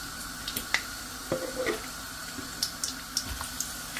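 Egg-battered potato slices frying in hot oil in a pan: a steady sizzle with scattered crackles and pops of spattering oil.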